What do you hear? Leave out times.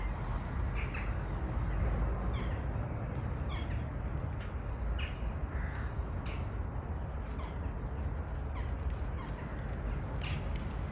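Crows cawing again and again over a low rumble.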